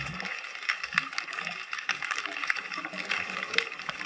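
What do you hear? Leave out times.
Underwater ambience through a GoPro in its dive housing: a dense, steady crackle of tiny clicks.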